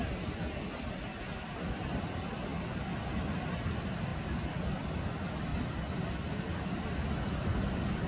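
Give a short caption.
Ocean surf breaking on a rocky shore: a steady rumbling wash of waves with no distinct single events.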